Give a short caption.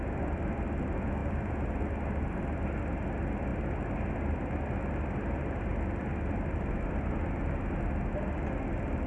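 Double-decker bus engine idling at a stop, heard from inside the upper deck: a steady low rumble.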